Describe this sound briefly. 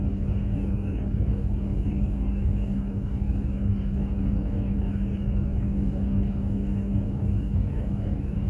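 Container ship's engine and machinery rumbling steadily under way, with a constant low hum.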